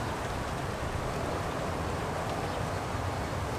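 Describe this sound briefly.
Light rain falling steadily: an even hiss with scattered drop ticks, over a faint low rumble.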